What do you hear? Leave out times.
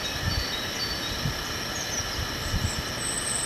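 Outdoor ambience with faint small-bird chirps.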